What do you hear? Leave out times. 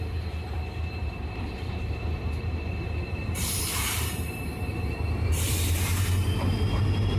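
Indian Railways diesel locomotive hauling a passenger express past at a station.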